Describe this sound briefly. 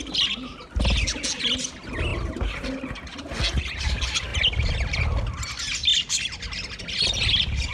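A flock of budgerigars chattering: many rapid overlapping chirps and warbles, with low rumbles underneath at times.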